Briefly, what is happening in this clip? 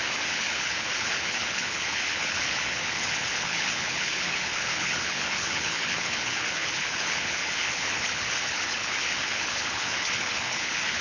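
Steady rain falling on broad banana leaves and surrounding foliage, an even continuous hiss with no letup.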